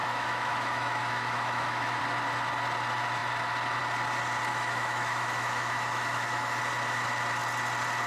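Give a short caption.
Metal lathe running steadily with a constant pitched hum, taking a roughing facing cut.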